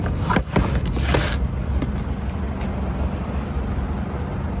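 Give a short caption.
The Nissan ZD30DD 3.0-litre diesel engine idling steadily, with scattered sharp clicks and knocks over it as the van's interior panels and cabinet fittings are handled.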